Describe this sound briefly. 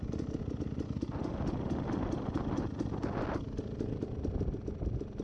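Dirt bike engine running, the revs rising and falling as the bike rides the trail, with repeated rushes of noise over it.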